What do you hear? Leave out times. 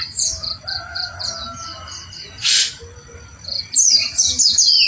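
Caged songbirds chirping in rapid, high trilling bursts that come and go, over a steady high-pitched buzz.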